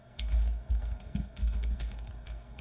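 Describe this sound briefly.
Typing on a computer keyboard: an uneven run of key clicks over dull low thuds from the desk.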